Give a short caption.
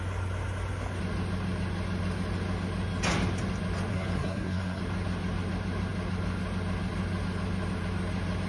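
JNR Class DE10 diesel locomotive idling steadily while it is turned on a turntable.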